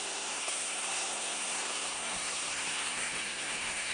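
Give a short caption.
Ryobi angle grinder.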